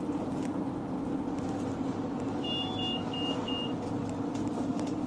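Mercedes Sprinter minibus under way, heard from inside: steady engine and road noise with a low hum. Near the middle, four short high beeps sound in quick succession.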